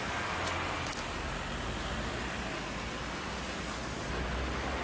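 Steady rumble and hiss of street traffic, with two short sharp clicks about a second in.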